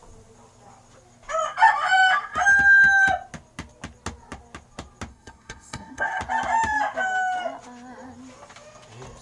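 A rooster crowing twice, a few seconds apart, each crow a long pitched call. Between and under the crows runs a steady series of sharp taps, about five a second.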